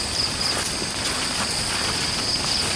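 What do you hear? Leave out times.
Insects keeping up a steady, fast-pulsing high trill, with faint scattered crunches and rustles.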